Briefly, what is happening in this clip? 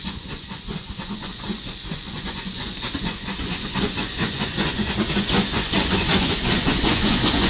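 Steam-hauled passenger train passing close.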